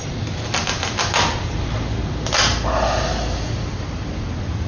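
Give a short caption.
Cloth hand bandage torn with the teeth.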